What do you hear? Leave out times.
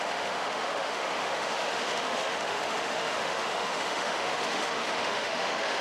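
Freight train of open box wagons rolling past at low speed behind two BLS Re 4/4 electric locomotives, its wheels clattering steadily over the rails.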